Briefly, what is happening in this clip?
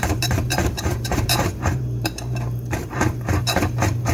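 Wire whisk beating a runny brown-flour batter in a glass bowl.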